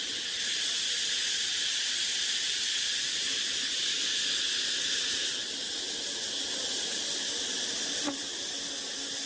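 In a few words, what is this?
hiss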